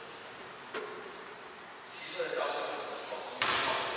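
A ball being juggled, striking the body and feet in a reverberant tiled hall: a sharp knock about a second in, then a louder thump near the end.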